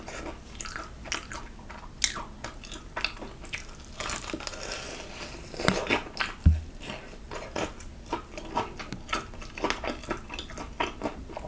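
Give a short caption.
Person biting into and chewing crispy fried chicken drumsticks: irregular crunches and crackles of the fried coating, with louder clusters of crunching several times.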